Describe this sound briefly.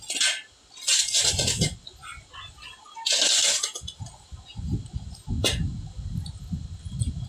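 A metal hand tool scraping and clinking against concrete and wet cement mortar in short, irregular strokes, with low dull knocks and rumble in between.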